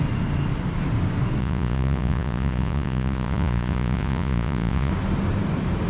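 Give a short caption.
Steady low rumble of city road traffic heard from an elevated walkway, continuous and unchanging in level.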